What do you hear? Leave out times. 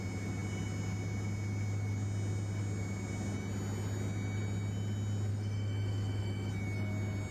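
Floatplane engine and propeller droning steadily through the approach.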